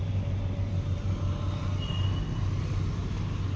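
Street traffic noise: a steady drone of vehicle engines, with a short high-pitched beep about one and a half seconds in.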